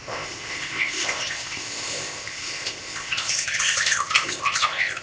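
A hand swishing leafy greens around in a steel bowl of water, washing them: sloshing and splashing that grows louder and busier about halfway through.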